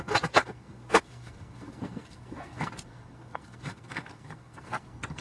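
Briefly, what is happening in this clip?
Small brass gears and metal parts handled and set down on a wooden desk while an aluminium gear plate is taken apart.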